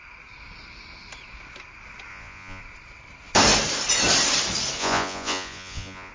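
Glass being smashed: after a faint steady hum with a few small clicks, a sudden loud crash of breaking glass about halfway through, followed by about two seconds of shards falling and tinkling, then a single low thump near the end.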